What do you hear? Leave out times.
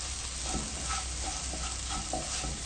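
Wooden spatula stirring chopped cluster beans and flaxseed powder in a nonstick kadai, with irregular scraping strokes over a steady frying sizzle.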